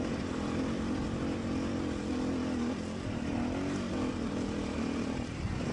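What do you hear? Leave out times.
Vehicle engine running while under way, its pitch rising and falling with the throttle, over a steady rush of road and wind noise.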